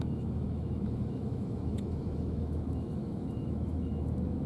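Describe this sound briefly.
Steady low rumble of a nearby motor vehicle running.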